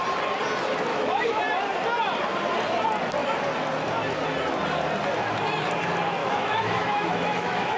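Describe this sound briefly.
Ballpark crowd noise mixed with indistinct shouting from the players scuffling on the field during a brawl. It is a steady din of many overlapping voices with no single clear speaker.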